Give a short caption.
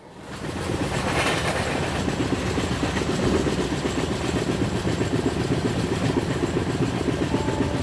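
Konark Express running along the track.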